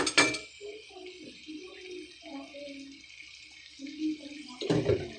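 Ampalaya and pork stir-fry sizzling in a pan with a steady hiss, while a spatula clatters against the pan a few times at the start and knocks once more, louder, near the end as it is stirred.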